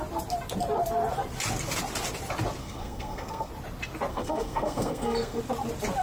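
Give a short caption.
A pen full of chickens, mostly black Shamo game birds, clucking among themselves in many short, overlapping calls, with a few sharp clicks.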